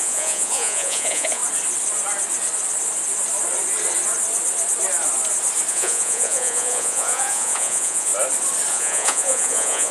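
A steady, high-pitched insect chorus: a continuous, finely pulsing buzz from the surrounding vegetation.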